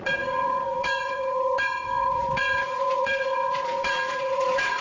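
A church bell tolling, seven strokes about three quarters of a second apart, each ringing on into the next.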